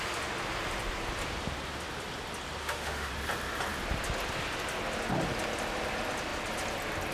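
Steady rain falling on wet pavement, with a few faint clicks and knocks; the loudest knock comes about five seconds in.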